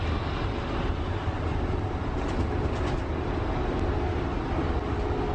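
Cabin noise of a school bus at highway speed: steady engine drone and road rumble, with a faint steady whine through the second half and a few light rattles about one and a half to two and a half seconds in.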